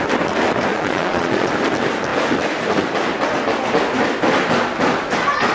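A crowd applauding steadily with many hands clapping.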